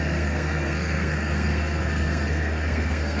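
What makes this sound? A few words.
outdoor ambience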